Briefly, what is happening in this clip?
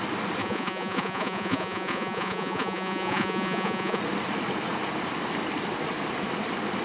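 Stream and small waterfall rushing steadily.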